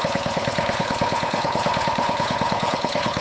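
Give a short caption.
1967 Liner Bros. belt-driven piston air compressor with a 5 hp electric motor running steadily, the pump chugging in a fast, even beat under a steady high whine.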